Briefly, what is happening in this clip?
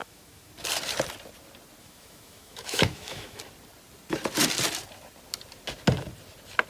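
Handling noises from a sneaker unboxing. A cardboard shoebox is opened.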